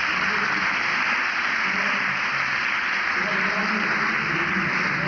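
Audience applauding steadily, with voices underneath.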